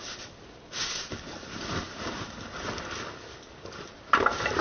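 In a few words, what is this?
handling noise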